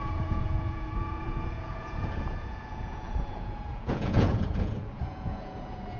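Tuk-tuk riding along the road: a steady rumble of motor and road noise with a few held tones, and a brief louder rush about four seconds in.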